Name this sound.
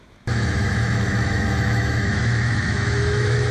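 paramotor engine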